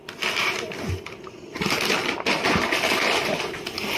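A crisp baby snack cracker crackling and crumbling as it is handled and broken: irregular dry crackles that get busier about halfway through.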